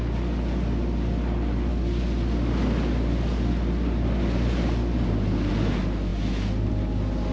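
Tour boat under way in choppy sea: a steady engine drone under the rush of water along the hull and wind buffeting the microphone. The water rush swells twice.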